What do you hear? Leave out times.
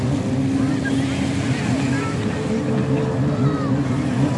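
Steady drone of a motorboat engine running, its pitch holding nearly level, with the voices of people in the water calling over it.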